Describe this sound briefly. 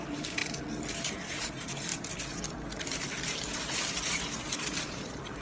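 Crackling rustle and handling noise on a phone microphone as it moves close among potted plant leaves, over a steady low rumble.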